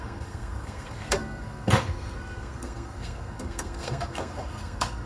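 Low steady rumble of a gas burner under a pot of boiling water, with a few sharp metal clinks as the pot lid comes off and a wire noodle basket is set into the pot, the loudest about one and a half seconds in.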